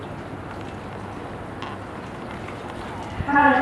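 A pause in a muezzin's amplified call to prayer, with only faint open-air background, then the voice starts the next long, drawn-out chanted phrase about three and a half seconds in.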